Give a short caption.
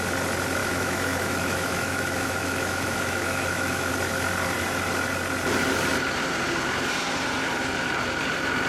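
Vertical machining center milling a 45° bevel into a 12 mm SS400 mild-steel disc with a 50 mm cutter at 1000 rpm: a steady machine hum with continuous cutting noise and a high whine.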